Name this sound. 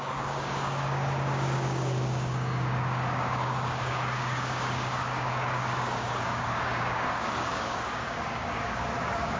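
train horn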